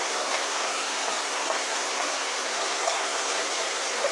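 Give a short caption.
Steady rush of a shallow mountain stream.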